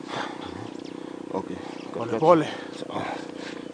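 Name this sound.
human voice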